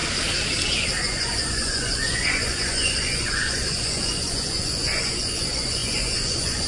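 Steady high-pitched insect chorus, with a few faint chirps in the first half.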